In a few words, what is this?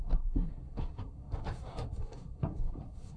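kettlebell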